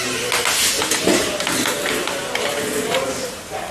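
Small screwdriver turning a screw out of a ThinkPad T470 laptop's bottom cover: a scatter of light clicks and taps of the tool against the screw and plastic case.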